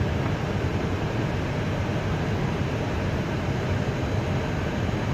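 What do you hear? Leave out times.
Steady rushing cockpit noise of an Airbus A320 taxiing in on the apron.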